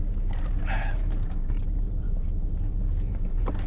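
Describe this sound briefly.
Steady low hum of a car idling, heard inside its cabin.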